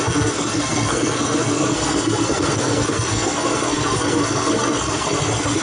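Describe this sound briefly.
Countertop blender motor running at a steady speed, blending a frozen shake of ice, ice cream and oat milk. It hums evenly with one constant low tone and no change in pitch.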